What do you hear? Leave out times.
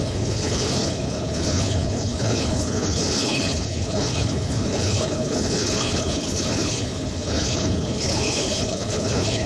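Double-stack intermodal container freight train rolling steadily past on the adjacent track: a continuous rumble of the cars with a regular clickety-clack of wheels over the rail joints.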